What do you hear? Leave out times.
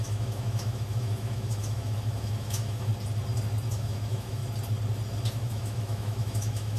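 Steady low hum with faint, scattered small clicks and taps as eggs are peeled at the kitchen sink.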